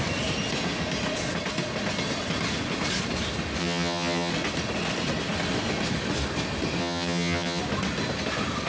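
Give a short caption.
Freight cars of a CSX train rolling past, steel wheels clattering over the rail joints.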